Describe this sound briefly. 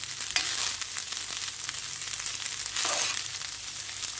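Nigerian fried rice sizzling steadily in a non-stick frying pan.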